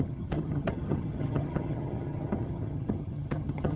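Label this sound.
fireworks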